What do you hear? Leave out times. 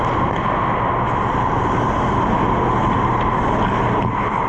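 Steady noise of an indoor ice rink during hockey play: a continuous even hum and hiss with no distinct puck or stick hits standing out.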